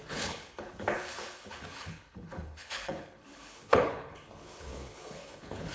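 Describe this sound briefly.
Crown molding being handled and pushed into place against the wall and ceiling: a series of hollow knocks and thunks with scraping and rubbing between them.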